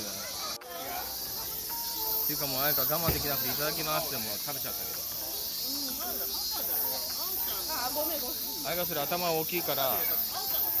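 Indistinct voices talking over a steady high-pitched hiss.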